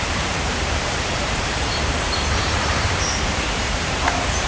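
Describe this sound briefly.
Steady wind noise with rustling leaves.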